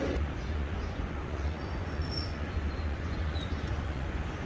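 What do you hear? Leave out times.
Steady low rumble of traffic noise.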